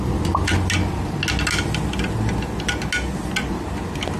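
Ice cubes clinking against the sides of a plastic mug of water as a cat paws at them: a scatter of light, sharp clicks over a low steady hum.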